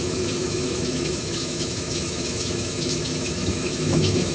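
Water running steadily from a hand-held shower head, rinsing shampoo out of a Pomeranian's coat.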